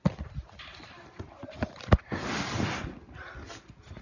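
Handling and movement noise from a phone being carried and jostled: scattered knocks and thumps with fabric rustling. There is one sharper thump about two seconds in, followed by about a second of rustling.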